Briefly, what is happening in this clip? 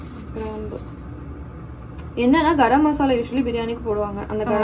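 Speech: people talking, with no other sound standing out above the voices.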